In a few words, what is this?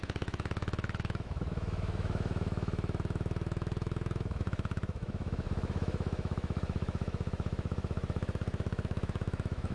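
motorcycle exhaust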